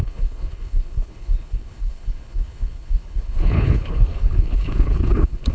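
Handling noise from an angler working a spinning reel in a kayak: uneven low thumps throughout, a stretch of rustling about three and a half seconds in, and a couple of sharp clicks near six seconds.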